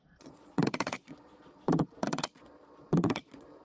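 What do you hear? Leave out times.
Steel claw hammer driving nails into wooden boards.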